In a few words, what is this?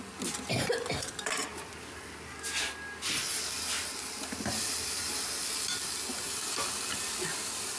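frying food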